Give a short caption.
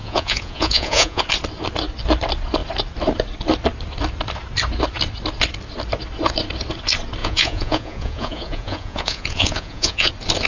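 Close-miked chewing and crunching of food, with many sharp, irregular wet mouth clicks.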